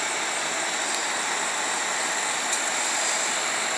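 Fire trucks' engines running steadily, an even, unchanging mechanical noise.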